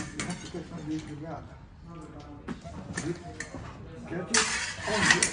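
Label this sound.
fencing swords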